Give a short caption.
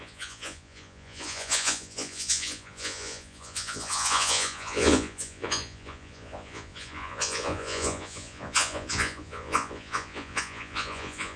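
Eating sounds: metal spoons clinking and scraping irregularly against bowls and a pan, with slurping of noodles and chewing.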